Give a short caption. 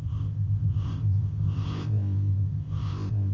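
Mercedes-Benz C200 W204 engine through an aftermarket full-system valved stainless exhaust.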